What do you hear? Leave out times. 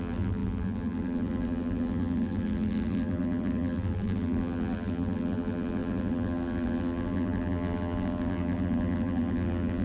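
ATV engine running under way at a steady pace over a snowy road.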